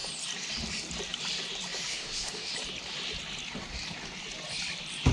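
Petrol pouring from a jerry can through a funnel into a lawnmower's fuel tank, a steady trickle. A single thump near the end.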